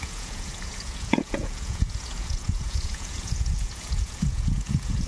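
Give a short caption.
Marinated fish slices sizzling steadily in shallow oil in a steel bowl over a wood fire.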